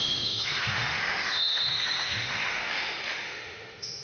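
Basketball gym game noise: a short high whistle blast at the start, then about three seconds of crowd noise with cheering and clapping and high sneaker squeaks, and another short whistle near the end.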